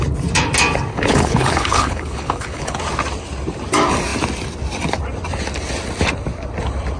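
Woven plastic tarp being pulled back off a car, rustling and crackling in irregular bursts.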